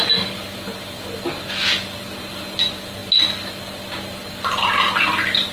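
Light kitchen handling sounds: a few sharp clinks of a metal spoon against glassware and a saucepan, two of them briefly ringing, with a short rustle of handling near the end.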